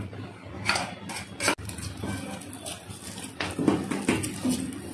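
Boiled potato pieces being mashed by hand into maida flour in a steel bowl: faint, irregular squishing and rustling, with a few louder soft pats and one sharp click about one and a half seconds in.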